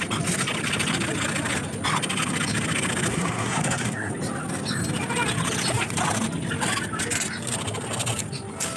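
Bamboo stalks and dry leaf sheaths rustling and knocking as they are handled at the base of the clump, with irregular clicks and snaps.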